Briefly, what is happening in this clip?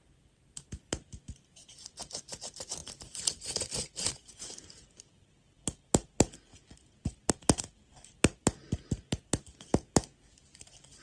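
Plastic wrapper of a ball-shaped lollipop crinkling and tearing as it is peeled off by hand.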